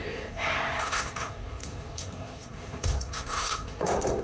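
Crisp puri shells cracking and crunching as they are broken open with the fingers and bitten: scattered crackles and a few sharp cracks.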